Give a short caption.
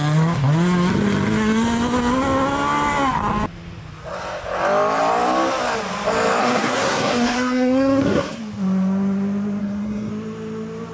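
Historic rally cars at full throttle on a wet stage, among them a BMW E30 3 Series and a Ford Escort Mk1: engines revving hard and falling back through gear changes as each car passes, with abrupt changes from one car to the next.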